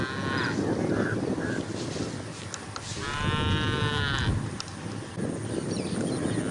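Three drawn-out animal calls, each about a second long, the middle one the loudest, over a steady low rumbling background.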